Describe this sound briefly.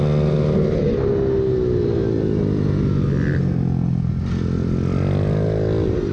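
Pit bike engine heard onboard during a fast track lap, revving up on the straights and dropping back as the rider rolls off for the corners, several times over.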